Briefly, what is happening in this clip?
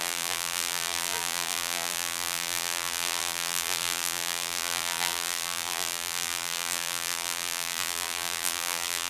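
Steady rain falling: a constant even hiss with scattered sharp ticks of individual drops.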